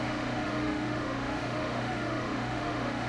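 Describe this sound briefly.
A steady motor drone, like a small engine running at a constant speed, holding one pitch throughout over a continuous hiss.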